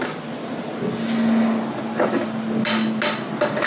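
Several sharp plastic clicks in the second half, about five in under two seconds, as fingers work at the flip-top cap of a chocolate syrup squeeze bottle to open it. A faint steady hum sits underneath.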